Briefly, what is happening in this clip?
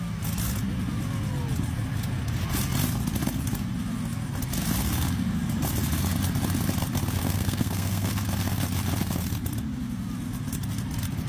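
A pulling tractor's WW2 Rolls-Royce Griffon 37-litre V12 aero engine running loud.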